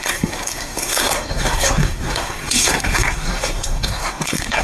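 Scattered small crunches and wet clicks of people eating straight off plates with their mouths, no hands used.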